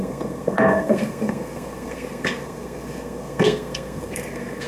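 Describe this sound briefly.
Scattered sharp knocks and clicks.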